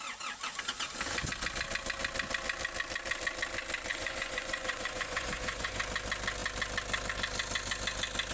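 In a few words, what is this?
diesel engine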